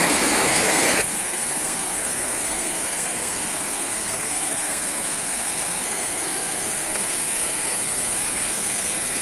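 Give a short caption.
Steady outdoor background noise: an even hiss with a constant high-pitched band on top.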